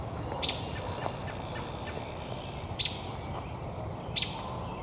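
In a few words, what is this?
robin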